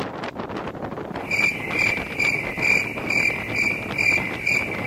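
Wind buffeting the microphone, with a high-pitched chirp that starts about one and a half seconds in and repeats about twice a second.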